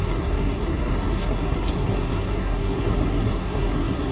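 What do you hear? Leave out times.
Metal tongs clicking and scraping against a stainless steel skillet as butter is pushed around the pan, over a steady low background noise. The clicks are short and scattered.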